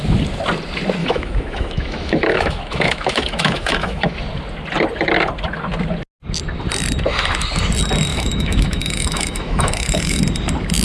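Sharp knocks and thuds in an aluminium tinny as a freshly landed mulloway is brought aboard and handled on the deck, several of them loud. After a sudden break about five and a half seconds in, a steady rush of wind and water.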